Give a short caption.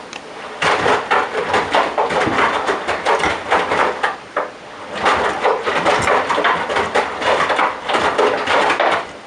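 Candy GrandO Simply-Fi front-loading washing machine during its wash.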